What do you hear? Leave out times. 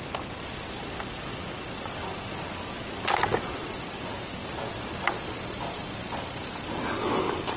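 Steady high-pitched insect chirring over a faint outdoor hiss.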